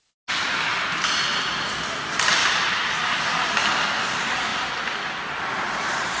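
Live game sound of an ice hockey game in an indoor rink, starting abruptly under half a second in: a steady noise of skates on the ice, with sharp stick-and-puck hits, the loudest about two seconds in.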